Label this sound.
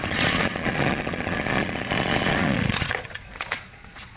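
brush cutter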